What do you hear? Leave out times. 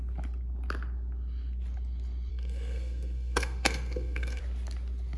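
Plastic Easter eggs being handled and snapped open. There are a few sharp plastic clicks.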